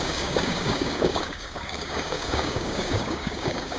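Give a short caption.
Small river flowing, an even rushing of water with a few brief dips.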